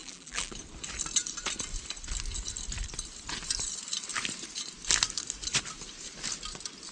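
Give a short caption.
Footsteps crunching through dry leaf litter and twigs: irregular crackles and snaps with no steady rhythm.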